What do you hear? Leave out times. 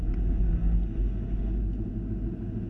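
Ford Fiesta ST's turbocharged four-cylinder engine and road noise heard inside the cabin, with a heavy low rumble.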